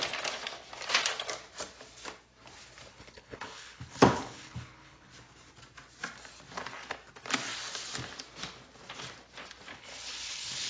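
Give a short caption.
A vinyl LP in a white paper inner sleeve being handled and slid against its cardboard album jacket, with irregular paper rustling and scraping.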